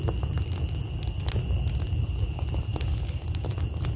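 Burning pile of rice straw crackling with scattered pops, one loud sharp pop about a second in, over a low rumble. Crickets trill steadily behind it.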